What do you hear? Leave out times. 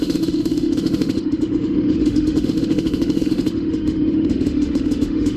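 Maico 700 dirt bike's big single-cylinder two-stroke engine running at a fairly steady speed while the bike is ridden along a gravel road.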